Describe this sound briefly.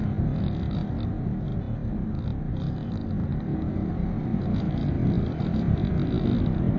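Steady rush of air around a glider in flight, buffeting the microphone, with light crackles over it.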